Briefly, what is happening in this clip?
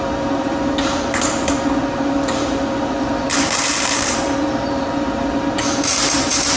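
MIG welder laying tack welds, metal flare to steel fender.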